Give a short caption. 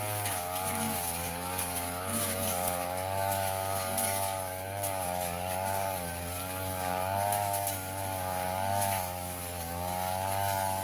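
Yasuka backpack brush cutter's engine running at working speed, its pitch wavering up and down continuously as the blade cuts through grass and weeds.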